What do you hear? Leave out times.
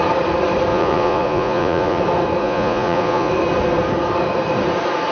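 Tank cars of a long oil train rolling past, steel wheels squealing on a curve: several steady high-pitched tones over an even rolling rumble.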